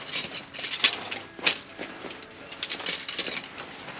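Camping gear being handled and packed by hand: an irregular string of rustles, scrapes and knocks of canvas and bags.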